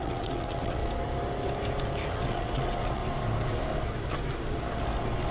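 Steady vehicle noise: engine and road rumble.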